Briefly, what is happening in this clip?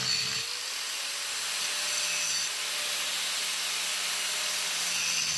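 Angle grinder with a cutting disc cutting through a steel bolt that holds a school bus seat leg to the floor. It runs steadily with a hissing grind, and its whine drops in pitch and recovers a few times as the disc bites into the bolt.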